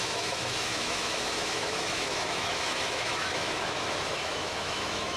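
Giant mining haul truck tipping its raised bed, a load of coal and rock sliding out in a steady rush over the diesel engine's running.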